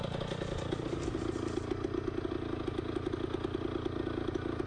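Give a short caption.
A 1972 Yamaha LT2 100's small single-cylinder two-stroke engine running under way, with wind noise.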